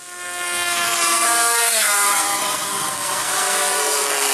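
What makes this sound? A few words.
model airplane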